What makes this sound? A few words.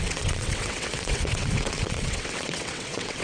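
rain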